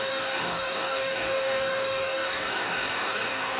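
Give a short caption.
Bissell CrossWave wet-dry vacuum running steadily in hard-floor mode, its motor and spinning brush roll working a tiled floor, with a steady tone over the motor noise.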